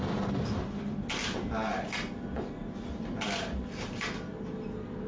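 A person's voice in three short phrases over a steady low background hum.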